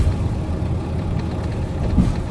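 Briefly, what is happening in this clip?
JR Hokkaido KiHa 40 diesel railcar's engine idling steadily while the railcar stands at the platform, with a few faint clicks over it.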